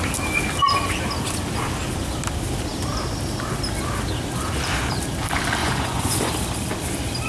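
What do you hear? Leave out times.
Outdoor ambience with birds.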